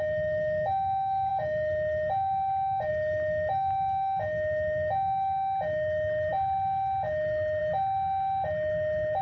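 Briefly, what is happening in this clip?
A railway level-crossing warning bell sounds a steady alternating two-tone ding-dong, meaning a train is about to pass.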